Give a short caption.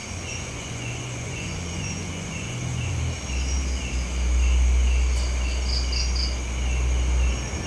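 Crickets chirping in a steady, even rhythm.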